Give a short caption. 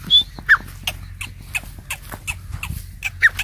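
Grey francolin calling softly.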